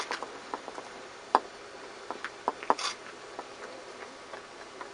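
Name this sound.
handling noise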